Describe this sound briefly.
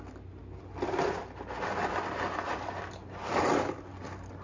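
Dry pasta noodles rattling and clattering as they are handled and poured out of the package, in several bursts.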